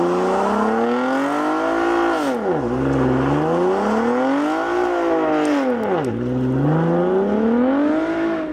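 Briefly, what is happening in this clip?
2018 Camaro RS's V6 revving hard through a burnout in Tour mode.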